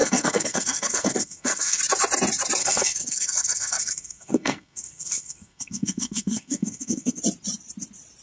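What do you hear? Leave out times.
Pencil graphite scratching and rubbing on drawing paper in runs of quick shading strokes, with short pauses between the runs.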